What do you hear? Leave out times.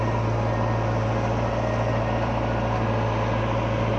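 Diesel engine of a JCB 3DX backhoe loader running steadily while it digs and loads soil, with a tractor engine running alongside.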